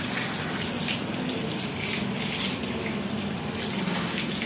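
Water from a garden hose spraying and splashing steadily against the walls and floor of a dog kennel box.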